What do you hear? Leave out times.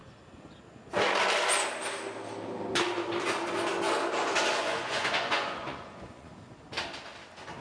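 An LPG tank launched off a steel launch ramp.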